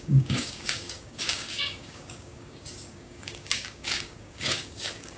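Small plastic zip-lock bags of square diamond-painting drills crinkling faintly as they are picked up and handled, in a string of short rustles. A short low sound about half a second in.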